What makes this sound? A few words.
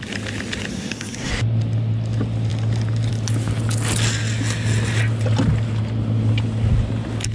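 boat engine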